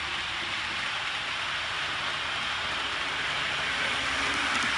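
OO gauge model HST train running along the layout's track: a steady hissing rumble of wheels and motor that grows louder near the end as it comes close, with light ticking.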